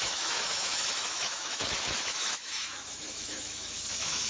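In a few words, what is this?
CNC cutting machine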